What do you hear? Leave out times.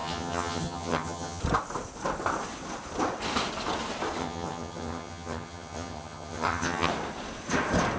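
Toboggan sled running down a metal chute track, a continuous rumble and clatter with many irregular knocks.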